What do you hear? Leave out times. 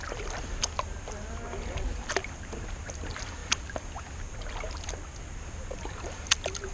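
Kayak paddle strokes on calm water: irregular drips and small splashes as the blades dip and lift, with a few light ticks and knocks.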